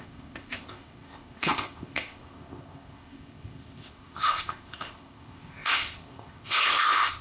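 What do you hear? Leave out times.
Plastic trim on a car's rear door frame clicking and snapping as it is pried off by hand and handled. A few separate clicks come first.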